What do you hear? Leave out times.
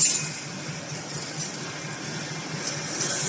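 Chain-link fence making machine running.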